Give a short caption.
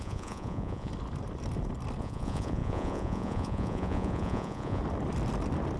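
Mountain bike descending a dry dirt trail, recorded on the rider's GoPro: wind buffeting the microphone over tyre rumble on loose dirt, with clicks and rattles from the bike over bumps.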